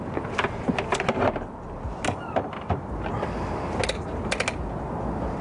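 A series of short, sharp clicks from handling a multifunction tester and its EV adapter lead at the charger while setting up RCD tests, over a steady background hiss.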